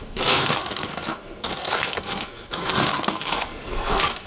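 Heavy-duty aluminum foil crinkling in irregular bursts as hands pull it open.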